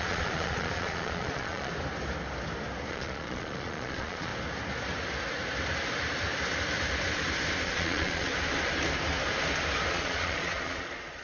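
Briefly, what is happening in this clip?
Several postwar Lionel O-gauge locomotives with Pullmor motors running on three-rail track: a steady whir of motors and gears with the clatter of wheels on the rails, growing louder and softer by turns.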